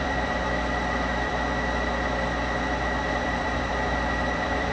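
Monarch 10EE lathe running steadily: an even mechanical hum with a thin, high-pitched whine held over it.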